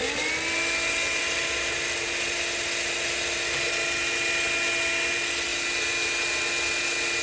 Sound effects > Objects / House appliances
A Hamilton Breach drink master turning on, running at low speed and turning off.